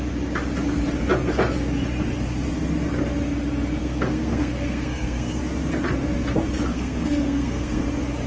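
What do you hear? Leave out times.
Hyundai hydraulic excavator working: its diesel engine runs steadily under load with a hydraulic whine that swells and fades, and scattered knocks and clanks from the machine at work.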